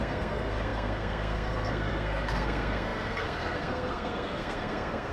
Recorded from the terrace of the Cafe de France, high above the Jemaa el Fna, the sounds of the square are almost pleasantly relaxing.
Recorded with Sony PCM-D100 with built-in microphones